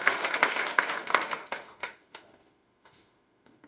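Audience applauding, the clapping dying away about two seconds in, followed by a few scattered last claps.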